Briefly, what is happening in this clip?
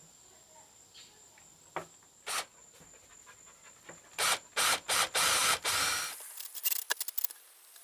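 Light clicks and metal taps as the storm door closer bracket is handled and marked against the door.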